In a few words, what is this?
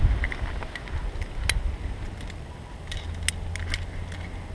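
climbing gear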